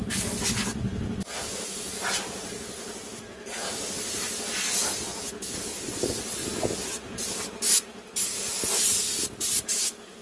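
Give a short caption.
Air spray gun hissing in repeated spurts as its trigger is pulled and released while painting a tractor.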